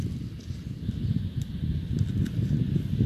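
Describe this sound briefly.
Wind buffeting the microphone as a low, uneven rumble, with soft thuds of horses' hooves in loose sand as two horses walk closer.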